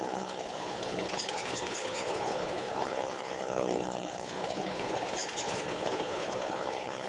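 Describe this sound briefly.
Car and motorcycle engines running continuously as they circle the vertical wooden wall of a well-of-death pit, several engines overlapping, their pitch rising and falling over and over as they lap.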